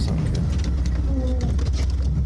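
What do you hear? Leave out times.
A 4x4's engine running low and steady, heard from inside the cab.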